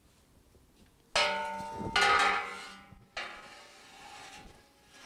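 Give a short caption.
Welded square steel tubing frame clanging against another steel frame as it is handled.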